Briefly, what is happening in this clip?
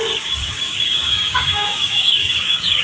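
Hens in a coop clucking softly, with a few short high chirps.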